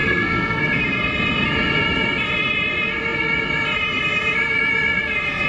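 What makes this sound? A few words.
siren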